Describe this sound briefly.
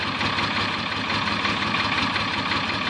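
1986 Star 200 truck's six-cylinder diesel engine idling steadily, still warming up after a −10 °C cold start.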